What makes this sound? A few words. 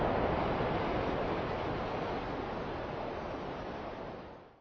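sea waves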